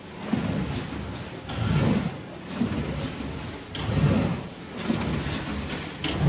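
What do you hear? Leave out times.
Heidelberg SBD cylinder die cutter running.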